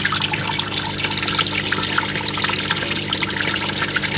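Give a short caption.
Water trickling and splashing steadily down a terrarium waterfall, with a low steady hum underneath.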